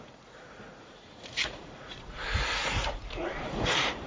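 Hand pruning secateurs cutting a rose cane: one sharp snip about one and a half seconds in, then a short rustle and a second sharp click near the end.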